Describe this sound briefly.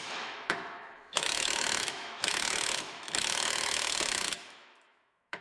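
Cordless impact wrench driving the screw of a C-frame press in repeated short bursts, pushing a worn U-joint's bearing caps out of a drive shaft yoke.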